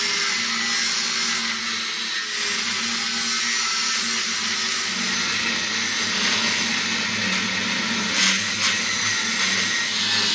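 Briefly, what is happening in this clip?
Electric angle grinder with an abrasive disc grinding down a threaded steel bolt held in a vise: a steady, continuous grinding noise.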